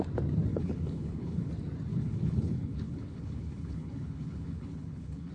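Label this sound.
knocking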